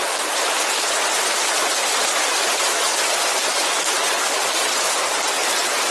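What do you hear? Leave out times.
Steady rain: an even hiss of countless drops falling, holding the same level throughout.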